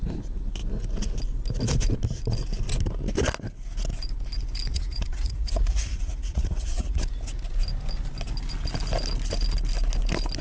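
Camera handling noise inside a car: irregular clicks, knocks and rustling over a steady low hum, with the loudest knocks about one and a half and three seconds in. The sound cuts off near the end.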